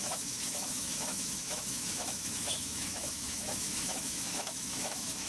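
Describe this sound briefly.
Hot oil sizzling steadily in a large iron wok as a batch of puris deep-fries.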